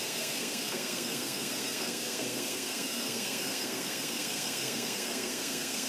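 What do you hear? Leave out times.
Steady, loud machinery din of a plastic-drum blow-moulding machine running, with a steady high whine held over it.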